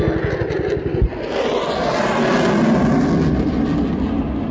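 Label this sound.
explosion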